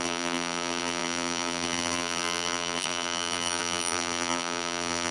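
Metal lathe running steadily while a parting tool cuts through a small spinning metal workpiece to part it off. There is a sharp tick about three seconds in, and a faint high squeal from the cut shortly before and after it.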